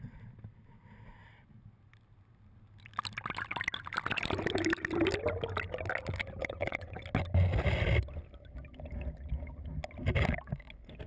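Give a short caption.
River water splashing and gurgling against a GoPro camera's housing as it goes into the water. Underwater it picks up muffled knocks and bubbling.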